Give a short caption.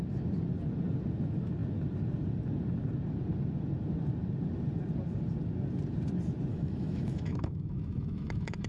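Airbus A350-900 cabin noise during the climb: a steady low rumble of its Rolls-Royce Trent XWB engines and airflow.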